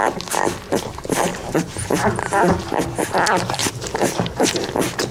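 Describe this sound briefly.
Litter of 11-day-old puppies suckling at their mother, with frequent short, wavering squeaks and whimpers and small sucking clicks.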